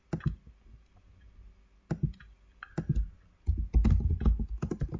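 Typing on a computer keyboard: a few separate keystrokes, then a quick run of keys about three and a half seconds in.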